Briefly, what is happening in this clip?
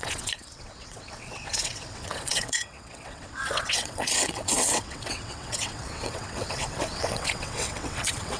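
Close-up wet slurping and chewing of noodles.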